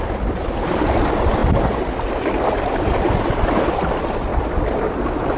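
Steady wash of small waves and lapping water, with one short knock about one and a half seconds in.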